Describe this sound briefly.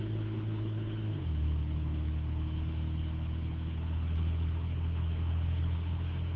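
Cabin sound of a 1997 Buick LeSabre's 3.8-litre V6 on the move, with steady road and tyre noise.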